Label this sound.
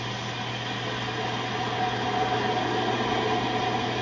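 car engine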